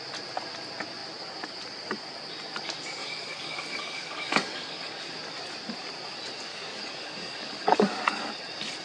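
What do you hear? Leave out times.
Steady high-pitched drone of insects in the surrounding vegetation, with a few sharp clicks and knocks.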